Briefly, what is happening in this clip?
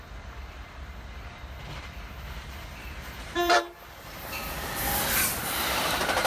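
Amtrak Pacific Surfliner passenger train going through the station.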